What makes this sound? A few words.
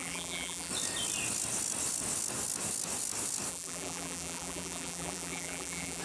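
insects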